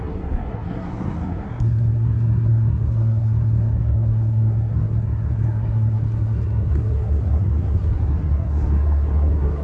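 A bass boat's electric trolling motor runs with a steady low hum and rumble, which comes in suddenly about one and a half seconds in. Before it there is only a wash of wind and water noise.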